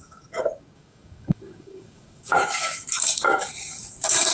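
A wooden spatula scraping dry-roasted whole spices (cardamom pods, cinnamon) out of a non-stick pan into a stainless-steel grinder jar, the spices rattling into the jar. It is near silent with a few faint clicks at first, then a series of scraping, rattling strokes starts about halfway in.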